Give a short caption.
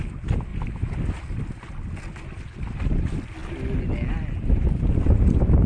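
Wind buffeting the microphone on an open fishing boat at sea.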